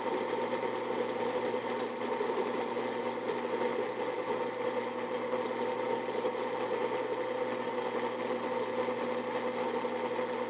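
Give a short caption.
Drill press running with a steady, unchanging hum as a number 32 drill bit bores into a blind dowel pin, at a spindle speed too slow for so small a bit.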